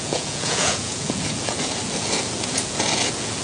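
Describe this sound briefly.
Flint knife slicing a narrow strip from a piece of deer rawhide.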